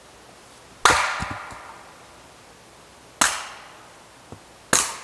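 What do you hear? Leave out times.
An axe splitting firewood on a chopping block.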